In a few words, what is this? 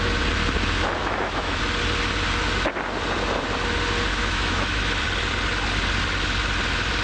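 aircraft engine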